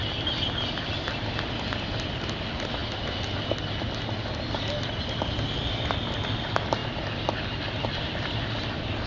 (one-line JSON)
{"title": "United States Minor Outlying Islands - laysan albatross soundscape ...", "date": "1997-12-19 05:37:00", "description": "Charlie Barracks ... Sand Island ... Midway Atoll ... mic 3m from adult male on nest ... laysans ... whinnying ... sky moo ... groaning ... bill clappering ... other birds ... white terns ... black-footed albatross ... bonin petrels ... black noddy ... Sony ECM 959 one point stereo mic to Sony Minidisk ...", "latitude": "28.22", "longitude": "-177.38", "altitude": "14", "timezone": "Pacific/Midway"}